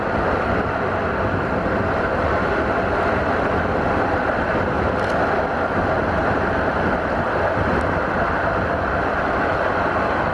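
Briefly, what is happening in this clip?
Passenger train running along the line, heard from a coach window: a steady rush of wheels, rails and wind.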